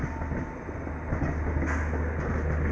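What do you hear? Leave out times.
Electric passenger locomotive and LHB coaches passing close by as the train arrives.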